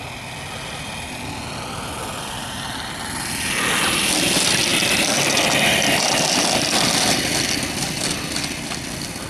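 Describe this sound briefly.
Model plane's ASP 5cc four-stroke nitro engine running at low throttle on landing, its note falling.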